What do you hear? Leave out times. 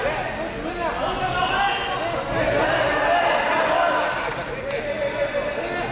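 Many overlapping voices in a large hall: a continuous babble of chatter and calls with no single clear speaker.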